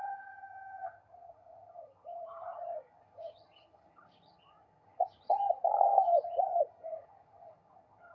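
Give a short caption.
Spotted dove cooing.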